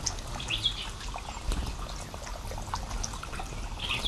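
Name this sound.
bulbul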